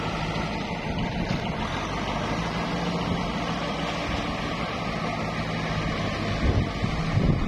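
Kubota tractor's diesel engine running steadily as it ploughs through deep muddy water, with the water churning around its wheels and blade.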